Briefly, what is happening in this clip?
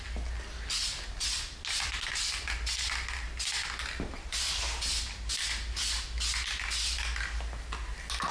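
Aerosol can of clear coat spraying in many short hissing bursts with brief gaps between them, over a steady low hum.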